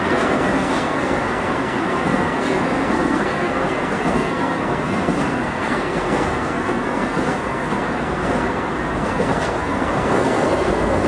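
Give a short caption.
Keio 9000 series electric train running at speed, heard from inside the carriage: steady rolling noise of wheels on rail with occasional short clicks.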